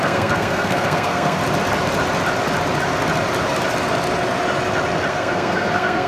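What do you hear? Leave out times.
O-gauge model freight train rolling steadily past on the layout's track: continuous rumble and clatter of metal wheels on the rails, with a faint steady whine running underneath.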